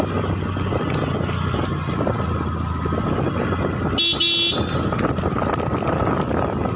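Steady engine and road noise from a moving vehicle, with one short horn toot of about half a second about halfway through.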